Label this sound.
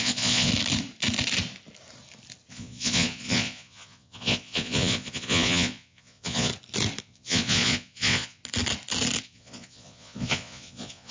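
velcro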